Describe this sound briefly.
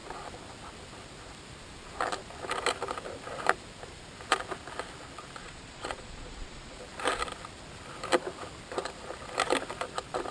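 Irregular crackling, scratching and clicking from inside a near-space balloon's payload box, the enclosure and camera creaking and rubbing as the payload swings.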